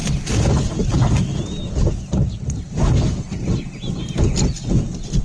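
Wind buffeting the microphone: a loud, uneven low rumble that swells and drops, with a few faint, short high bird chirps.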